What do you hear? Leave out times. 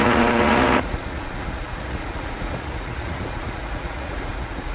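Cabin noise of a Cessna Citation Bravo taxiing, its twin Pratt & Whitney PW530A turbofans at idle: a steady rush with a faint steady hum.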